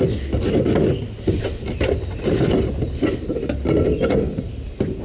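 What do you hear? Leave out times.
The round twist-on plastic storage hatch lid of a Caiaker Penguin fishing kayak being turned and worked, its plastic rim scraping and knocking in an uneven run of short rubs and clicks.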